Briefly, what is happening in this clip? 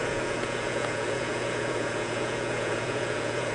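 Steady low hum with an even hiss over it: the unchanging drone of machine room tone.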